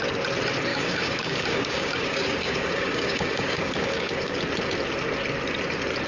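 Steady hiss of okra frying in oil. About three seconds in there is a short run of light clicks, a wire whisk tapping against the bowl.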